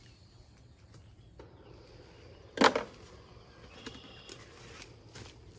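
A single sharp knock about two and a half seconds in, followed by a few lighter clicks and taps.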